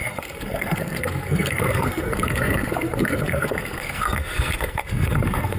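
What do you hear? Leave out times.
Scuba diver's regulator breathing underwater.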